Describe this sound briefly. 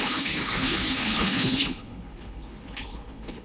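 A cleaver knocks on a wooden cutting board a few times.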